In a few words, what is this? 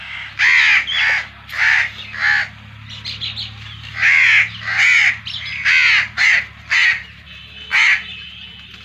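crow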